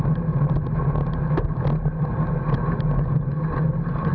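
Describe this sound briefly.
Fat-bike tyre rolling over packed snow, a loud steady hum with frequent clicks and rattles from the bike, picked up by a camera mounted on the fork.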